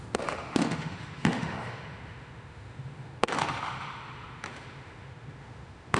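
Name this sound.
baseball mitt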